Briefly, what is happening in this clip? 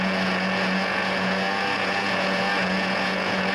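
Electric blender running steadily, blending apple and green leaves with water into juice.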